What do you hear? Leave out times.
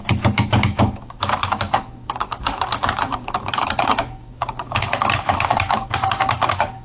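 Unicomp Ultra Classic keyboard's buckling spring key switches clicking under fast typing, in several bursts with short pauses between them; quite clicky, a substantial click.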